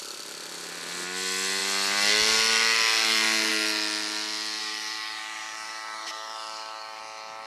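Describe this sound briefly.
The engine of a radio-controlled scale warbird model running at high power on its takeoff.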